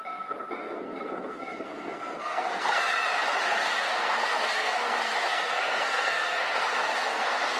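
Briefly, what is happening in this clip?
A level-crossing warning bell rings in an even, repeating rhythm while an approaching train's sound slowly builds.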